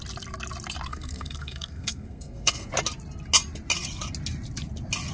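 Tamarind water poured from a steel pot into a clay pot of fish pieces: splashing and dripping, with a run of sharp drips and taps.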